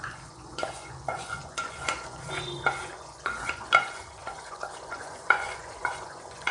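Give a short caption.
Wooden spatula scraping curry gravy out of a non-stick pan into another pan and stirring it in, with irregular scrapes and knocks against the pans over a low sizzle.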